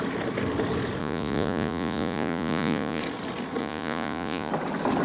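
DN-class ice yacht's runners sliding across lake ice, a steady rough rumbling noise.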